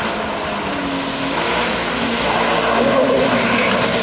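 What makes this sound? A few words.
jet ski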